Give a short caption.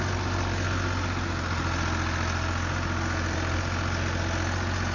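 Ford 4610's three-cylinder diesel engine running steadily under load, pulling a disc harrow.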